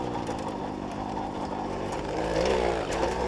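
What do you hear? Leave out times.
Jawa 555 moped's 50 cc two-stroke single-cylinder engine running under way, its pitch rising and falling with the throttle.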